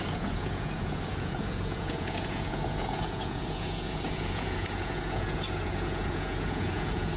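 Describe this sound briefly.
SANY SY215C crawler excavator's diesel engine running steadily while the machine tracks up the steel ramps onto a low-bed trailer.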